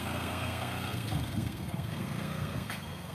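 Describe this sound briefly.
Bajaj Discover motorcycle engine running as the bike rides away, its sound fading steadily into the distance.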